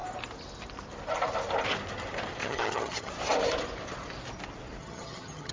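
A mailbox on a garden gate being handled and a card pulled out of it: a few rattling scrapes in the first half, then two short clicks near the end.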